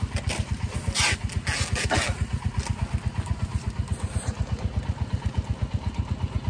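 A small engine running at a steady idle, an even low chugging, with a few short hissing noises about one and a half seconds in.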